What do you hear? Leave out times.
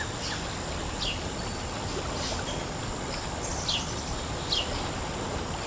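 Outdoor ambience.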